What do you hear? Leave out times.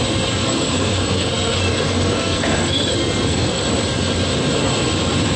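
Manesty Novapress rotary tablet press running: a steady mechanical noise with a constant high whine.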